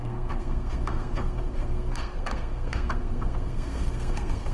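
Small Phillips screwdriver and screw clicking and scraping against a 2.5-inch laptop hard drive and its drive caddy while the screw holes are lined up. Irregular light clicks sound over a steady low hum.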